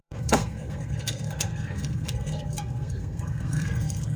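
Several domestic rabbits tugging at and chewing a bundle of fresh leafy greens: scattered small clicks, ticks and leaf rustles over a low steady hum.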